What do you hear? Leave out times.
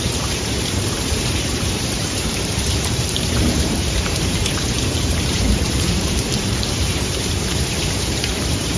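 Steady rain falling.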